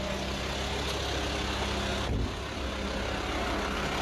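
VW T5 van's engine idling steadily just after being started, getting slightly louder near the end. A single loud thump about two seconds in.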